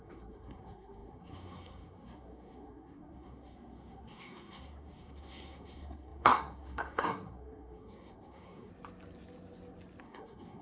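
Shredded cheese being sprinkled by gloved hands from a small bowl onto nachos in a baking dish: faint soft rustling, with one sharp knock a little past six seconds and two lighter clacks just after, as the bowl taps against the dish. A faint steady hum runs underneath.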